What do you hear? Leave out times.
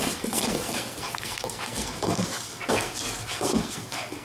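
Two eight-week-old standard poodle puppies tugging at a plush toy, giving short whimpers and puppy vocal noises in irregular bursts, with scuffles and clicks of paws on the wooden floor.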